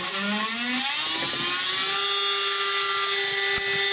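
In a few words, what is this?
rotary tool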